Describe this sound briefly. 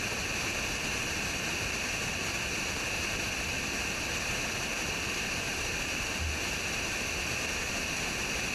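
Steady rush and hiss of water from a small waterfall cascading over boulders into a rocky stream pool.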